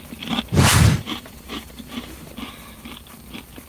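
Ridged Ruffles Loaded Potato Skins potato chip being bitten and chewed: a sharp crunch at the start, a louder crunch about a second in, then faint crunching as it is chewed.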